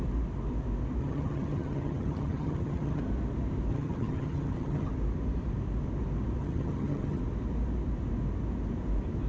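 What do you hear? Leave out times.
Steady in-flight cabin noise of an Airbus A320neo heard from a window seat: the rush of airflow and the running of its Pratt & Whitney PW1100G geared turbofan engines, with a faint steady hum above the rumble.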